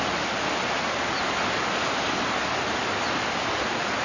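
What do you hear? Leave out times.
A shallow, fast river rushing over a stony bed: a steady hiss of water.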